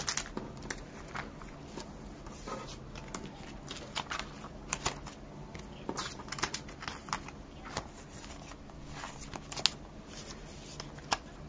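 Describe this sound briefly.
Thin clear plastic card sleeves and their plastic packet crinkling and rustling in the hands as trading cards are slid in and out.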